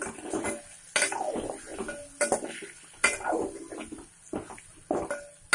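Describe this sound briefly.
Steel spoon knocking and scraping against a metal cooking pot as peeled boiled eggs are put in and stirred in the oil. Irregular clatters, some with a brief metallic ring.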